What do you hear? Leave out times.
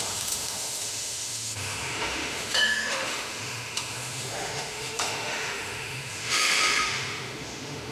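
Frozen croissant dough sizzling as it cooks in an electric waffle maker.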